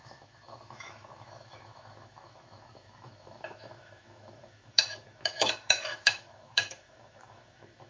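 A metal fork clinks sharply against a pot of boiling water about six times in quick succession, a little past halfway, while prodding rice cakes in the water. Before and after, the water bubbles quietly.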